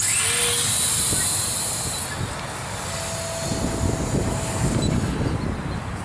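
Electric motor and propeller of a small RC sailplane spinning up at hand launch: a quick rising sweep into a steady high whine that fades away after about two seconds as the plane climbs. Then a low rumble of wind on the microphone.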